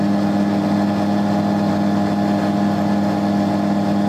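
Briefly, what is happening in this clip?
Xenon 4 XL gyroplane's engine and pusher propeller heard from inside the cockpit, running with a steady, loud drone through the takeoff and climb-out.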